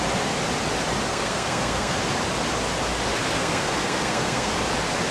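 Steady rushing water noise in an indoor pool, with a swimmer kicking and splashing through the water.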